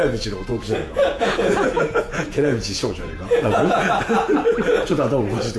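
Several men chuckling and laughing, with bits of talk mixed in.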